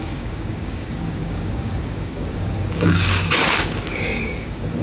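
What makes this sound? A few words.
stick on canvas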